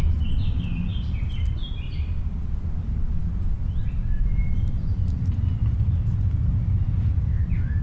Bruxelles, Cimetière du Dieweg / Brussels, Dieweg cemetary / World listening day : World listening day. A few birds, rather quiet in this abandonnes-d cemeary.